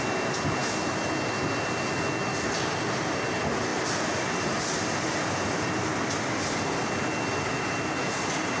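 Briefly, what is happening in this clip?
Automatic 5-ply corrugated board pasting machine running steadily, a continuous loud mechanical din of rollers and conveyor belts.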